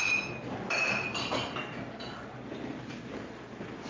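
Glass bottles in a liquor cabinet clinking together: two sharp, ringing clinks about a second apart, then a few lighter ones.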